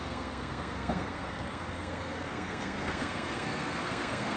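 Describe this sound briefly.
Diesel engine of a Cat 323D tracked excavator running steadily under load as it digs and loads, with a heavy truck's engine idling alongside.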